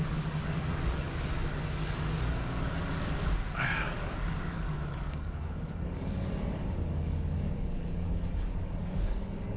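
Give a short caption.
Engine and road noise heard inside the cab of a moving RV: a steady low drone that shifts a little as the vehicle drives along city streets.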